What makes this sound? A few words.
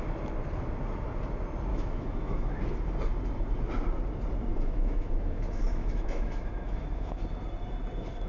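subway train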